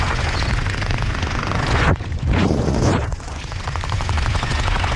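Wind buffeting an action camera's microphone during a parachute descent under canopy: a loud, continuous rumble that surges and eases several times.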